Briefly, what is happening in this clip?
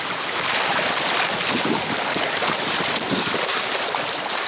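Wind buffeting the microphone and choppy waves splashing and slapping against the hull of a Hobie Tandem Island sailing kayak under way in open water. The noise is dense and steady, with irregular surges as gusts and splashes hit.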